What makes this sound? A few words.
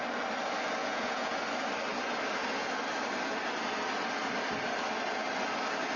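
gas torch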